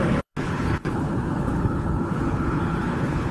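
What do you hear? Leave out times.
Steady noise of aircraft jet engines and outdoor wind.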